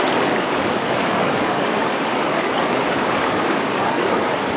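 Sea water washing against rocks at the shoreline, a steady, even rush of water noise.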